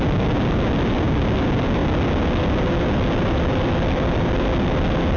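Steady, even noise like hiss or wind on a microphone, with a faint steady hum coming in about two and a half seconds in.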